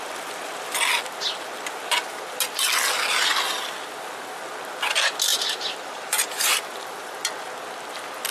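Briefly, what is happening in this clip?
A pot of crawfish tails and corn cooking on a portable burner with a steady hiss.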